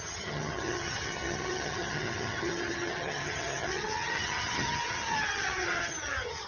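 Handheld electric drill running as it drills into the aluminium edge trim of a plywood hardcase, its motor whine rising in pitch about three and a half seconds in, then winding down and stopping near the end.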